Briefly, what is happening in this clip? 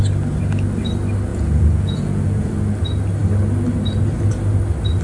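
Baby monkey suckling from a milk bottle.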